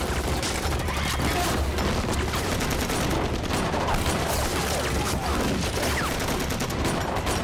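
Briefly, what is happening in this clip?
Sustained battle gunfire: many rifles and submachine guns firing continuously in overlapping rapid shots, with no let-up.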